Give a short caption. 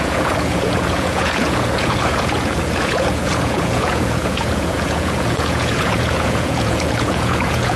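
Low, steady drone of a ship's diesel engine over the rush of water, with scattered small irregular clicks and splashes.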